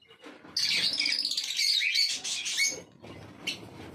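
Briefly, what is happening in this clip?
Pineapple green-cheeked conures chirping and chattering.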